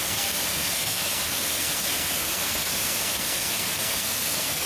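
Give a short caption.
Waterfall rushing.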